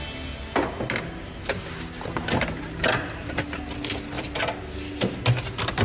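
Irregular plastic knocks, clicks and rattles as an engine's air-intake box and ribbed rubber intake duct are pulled loose and lifted off.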